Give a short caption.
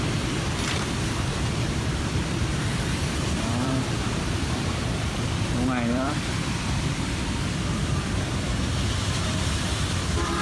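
Steady heavy rain, a loud even hiss with no let-up.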